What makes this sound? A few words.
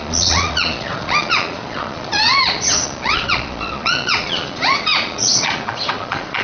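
parrot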